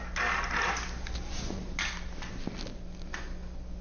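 Horizontal window blinds being tilted shut by hand: a rustle of the slats in the first second, then a few light separate clicks and taps.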